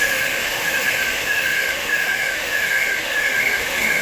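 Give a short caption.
An express train passing through at speed.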